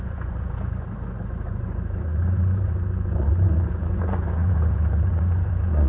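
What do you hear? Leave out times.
A car engine running as vehicles are manoeuvred across a gravel yard.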